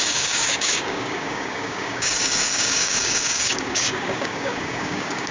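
Black+Decker cordless drill-driver whirring in three short runs, driving screws into a small speaker's plastic back cover; the middle run lasts about a second and a half, with short clicks between runs.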